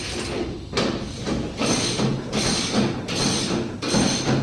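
Floor jack being pumped by its long handle to lift a golf cart: about six rasping mechanical strokes, a little under a second apart.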